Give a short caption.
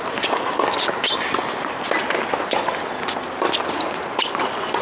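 Tennis balls struck by rackets and bouncing on a hard court: sharp pops at irregular spacing.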